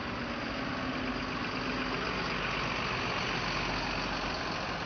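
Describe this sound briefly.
Dennis Dart SLF single-deck diesel buses running and moving off in street traffic.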